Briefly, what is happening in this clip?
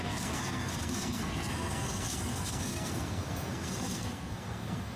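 Sydney Trains OSCar (H set) electric multiple unit running past close by: a low rumble of wheels on rail with rapid clicking.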